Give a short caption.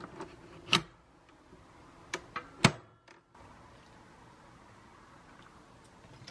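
Hard plastic clicks and clacks of a capsule coffee machine being opened and loaded.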